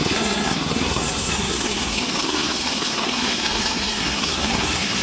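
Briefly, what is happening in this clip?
Large bench-mounted circular saw running and ripping waru (sea hibiscus) planks lengthwise, a steady machine hum under a harsh cutting noise.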